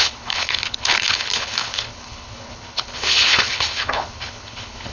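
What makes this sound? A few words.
book pages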